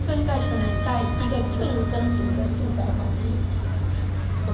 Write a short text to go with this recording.
by democratic elections, Taiwan's first female president